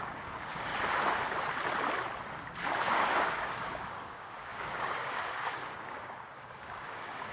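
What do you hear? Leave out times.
Small waves breaking gently on a sandy beach, recorded at very close range.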